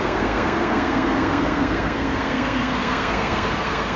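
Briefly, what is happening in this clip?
Emergency vehicles driving on a city street: engine and tyre noise.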